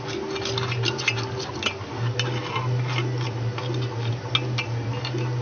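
A metal tool tapping and scraping against a freshly cast aluminium part and its sand mould: an irregular run of sharp metallic ticks, over a steady low hum.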